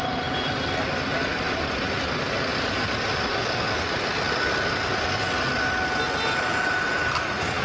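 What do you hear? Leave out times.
Diesel engines of several farm tractors running at a slow, steady pace as a line of tractors drives past, a dense, continuous engine sound with no pauses.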